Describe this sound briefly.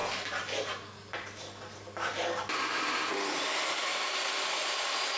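A few scattered knocks and taps.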